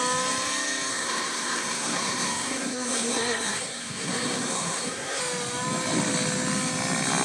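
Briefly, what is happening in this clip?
Radio-controlled model helicopter flying aerobatics: a continuous high whine from its motor and rotors.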